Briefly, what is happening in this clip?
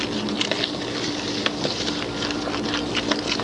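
A spoon stirring flour and other dry baking ingredients in a mixing bowl: a continuous gritty scraping full of small scrapes and ticks. A steady low hum sits underneath.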